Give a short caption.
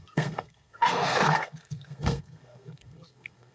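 Several short water splashes in a cut-open plastic jerrycan holding catfish in shallow water.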